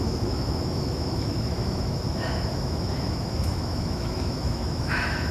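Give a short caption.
Steady high-pitched insect drone, one unbroken buzzing tone, over a low steady hum.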